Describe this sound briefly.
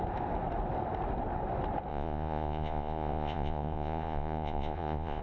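Steady wind rushing over a bicycle-mounted action camera while riding, with a fast, irregular clicking rattle from the bike and mount over the rolling noise.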